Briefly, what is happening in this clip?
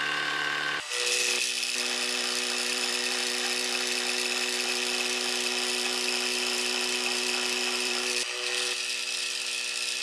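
Milling machine running a large two-flute end mill through a block of aluminum: a steady machining whine with several held tones over a hiss of cutting. The tone and strength shift abruptly several times as the cut changes.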